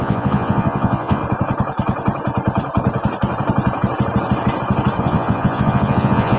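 Small engine running with a steady, rapid thumping of about ten beats a second, growing slightly louder near the end.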